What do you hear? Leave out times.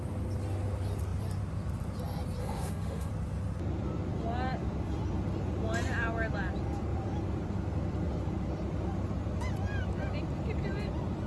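Steady, loud low rumble of an airliner's jet engines and airflow, heard inside the passenger cabin.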